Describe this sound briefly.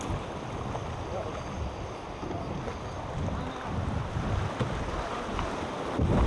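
Shallow river riffle rushing and splashing around a fishing kayak as it runs downstream, a steady rush of water.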